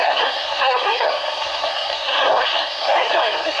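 A voice reading a tornado warning over NOAA Weather Radio through a Midland weather alert radio's small speaker, sounding thin and tinny with little bass.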